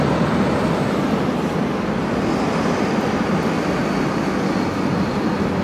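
Steady city street traffic noise: an even wash of passing cars with no distinct events.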